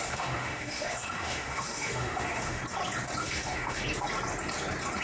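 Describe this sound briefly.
Aquarium sponge filter bubbling: a steady stream of air bubbles rising and breaking at the water surface, a continuous crackling, splashing trickle, with a low steady hum underneath.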